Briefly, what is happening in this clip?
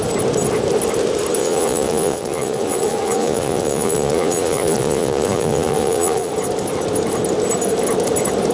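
Skateboard wheels rolling steadily over street asphalt as a running boxer tows the rider, with a dog's faint whining now and then.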